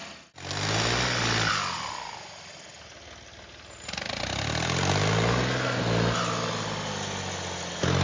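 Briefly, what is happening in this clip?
John Deere tractor diesel engine revved up several times, its turbocharger giving a high whistle that climbs steeply as the revs rise and slides slowly down as they fall. After each rev a lower whistle falls in pitch, the note of the whistle attachment fitted to the turbo.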